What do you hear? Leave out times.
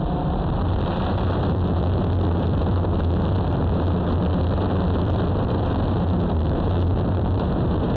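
Motor and propeller of a camera-carrying model aircraft in flight, heard loud and close through the onboard camera's microphone: a steady drone mixed with rushing wind.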